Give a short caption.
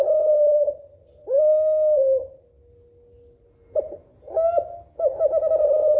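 Spotted dove (derkuku Kelantan) cooing.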